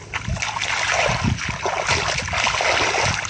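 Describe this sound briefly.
Hands groping and stirring through shallow muddy water, making irregular small splashes, sloshes and wet squelches.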